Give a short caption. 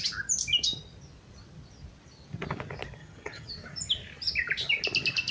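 Songbirds singing: a quick, varied phrase of chirps and whistles.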